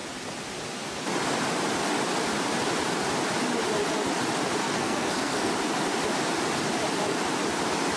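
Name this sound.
river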